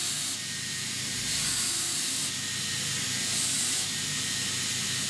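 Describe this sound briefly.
Belt grinder running as a high-carbon steel knife blade is ground against the abrasive belt to cut its bevels, a steady grinding hiss over the motor hum.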